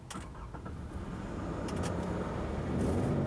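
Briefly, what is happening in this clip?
A few clicks.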